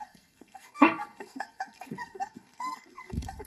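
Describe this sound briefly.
Young Dalmatian puppies whimpering and squeaking with many short high cries while they feed together at a steel bowl.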